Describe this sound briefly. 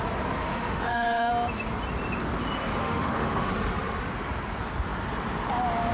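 Wind rumble on the microphone and road noise from a moving bicycle ride.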